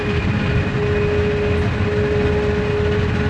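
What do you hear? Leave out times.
AVE high-speed train heard from inside, running at speed: a continuous low rumble and rushing noise with a steady humming tone that drifts slightly up in pitch.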